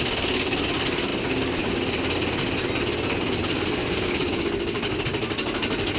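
Steady rumble of a theme-park ride train running along its track.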